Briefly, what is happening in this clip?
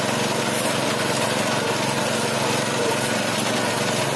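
Walk-behind reaper's small engine running steadily while the machine cuts tall green crop.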